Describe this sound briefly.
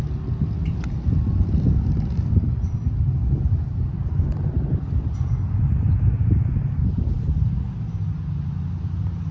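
Steady low rumbling noise with a few faint clicks.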